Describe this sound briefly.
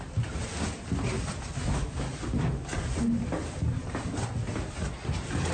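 Footsteps and shoe scuffs on the stone floor of a narrow rock tunnel, with scattered knocks and rubbing as people brush the walls, over a low rumble of handling noise.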